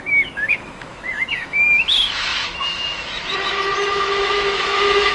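Birds chirping, then the steam whistle of LMS Princess Coronation Pacific 46233 Duchess of Sutherland: a rush of steam about two seconds in, then a steady whistle chord held for about two seconds before it stops.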